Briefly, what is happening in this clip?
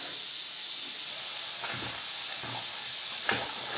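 Pot of potato and greens filling cooking over a small gas burner.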